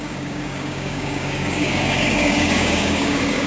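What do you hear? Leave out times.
A motor vehicle passing on the road.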